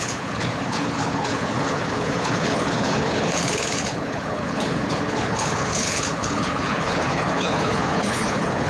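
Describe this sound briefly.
Track laying machine running on the new rail line, its engine and mechanisms giving a steady mechanical noise with occasional knocks.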